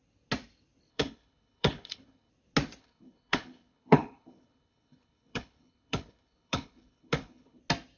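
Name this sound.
machete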